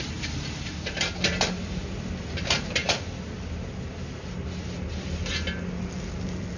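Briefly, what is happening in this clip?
Wok cooking over a high gas flame: a steady low burner roar under sizzling food.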